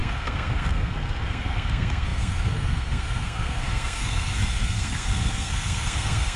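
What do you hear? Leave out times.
Wind buffeting a GoPro microphone on a moving road bike: a steady low rumble with a hiss over it.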